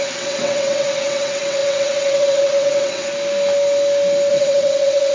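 Dust-free wall sanding machine with vacuum extraction running steadily: a constant motor hum over a rush of air. The level dips briefly twice.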